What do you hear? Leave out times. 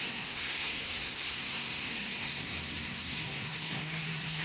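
Chicken, garlic and crab sticks sizzling on a round grill pan: a steady frying hiss.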